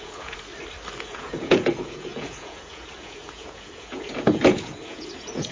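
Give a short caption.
A fishing rod being handled and fitted into a plastic canoe rod holder: a few short knocks and clicks.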